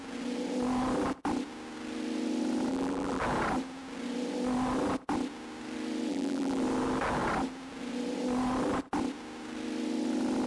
Soundscapes > Other
Tense anxious loop.
anxious, background-sound